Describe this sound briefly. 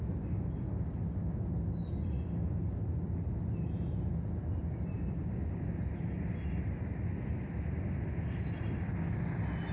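Norfolk Southern diesel locomotive idling at a standstill: a steady low engine rumble.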